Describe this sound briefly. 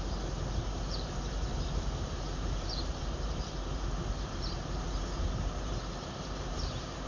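Alstom AD24C diesel-electric locomotive running its diesel engine at low speed as it draws a passenger train into a station.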